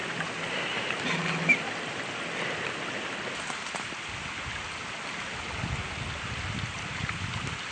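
A person wading through shallow pond water, with quiet sloshing and stirring of the water that grows into irregular low splashy movements in the second half.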